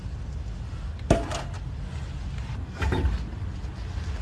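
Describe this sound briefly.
Car tyre rolling slowly onto granule-dusted kitchen scrub sponges: a handful of sharp, separate crunching cracks.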